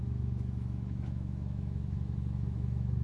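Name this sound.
car engine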